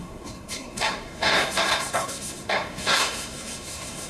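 A cloth rubbing over glass blocks in short wiping strokes, about five of them, cleaning mortar residue off freshly laid glass blocks.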